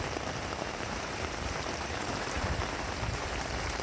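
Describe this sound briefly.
Heavy rain falling steadily on a corrugated greenhouse roof and its clear panels, with water pouring from a downspout into a rain barrel.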